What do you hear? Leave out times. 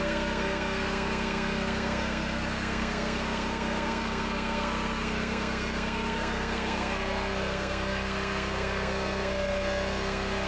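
The 13-horsepower engine of a high-pressure sewer jetter running steadily under load while the jetting hose clears a drain line.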